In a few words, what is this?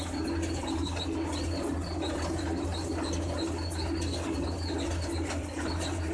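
tractor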